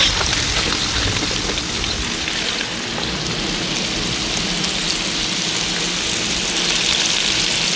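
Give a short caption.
Pork ribs deep-frying in a wok of hot oil.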